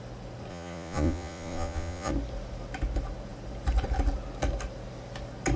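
Computer keyboard being typed on: irregular single keystrokes and short runs of key clicks, with pauses between them.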